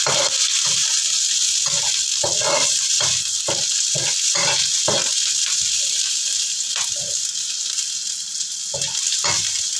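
Chopped shallots, garlic, onion and ginger sizzling in oil in a non-stick wok, with a spatula scraping and knocking against the pan in quick, irregular strokes that thin out in the second half.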